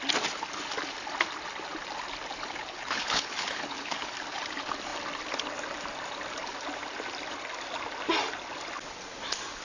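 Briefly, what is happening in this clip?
A small stream trickling steadily over rocks, with scattered light clicks and knocks of dry wooden sticks being handled and laid for a fire.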